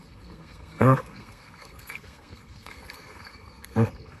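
Soft water sloshing from swimming, broken twice, about three seconds apart, by a short, loud call in a low adult voice.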